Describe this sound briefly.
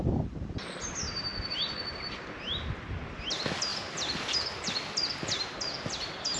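Songbirds singing over a steady hiss.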